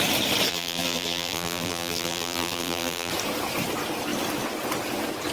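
Sliced onions sizzling in deep hot oil in a kazan, a steady hiss that drops a step in level about one and a half seconds in.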